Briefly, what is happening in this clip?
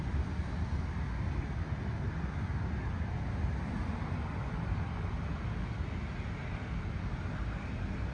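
Jet airliner engines running as the plane taxis, with road traffic passing close in front.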